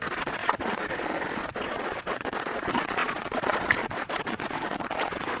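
Rustling and crackling of tall grass and brush being pushed through close to the microphone, with scraping handling noise and scattered clicks.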